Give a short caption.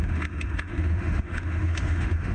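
Steady, loud rumble of wind and road vibration picked up by a GoPro Hero 2 mounted on a moving bicycle's seat post, with frequent small knocks from bumps in the pavement.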